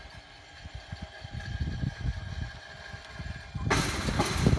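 Electric swing-gate opener's linear actuator running with a steady motor whine as it drives the gate closed. About four seconds in, a sudden louder rushing hiss joins it.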